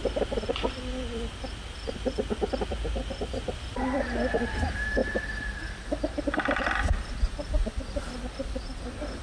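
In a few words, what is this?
chicken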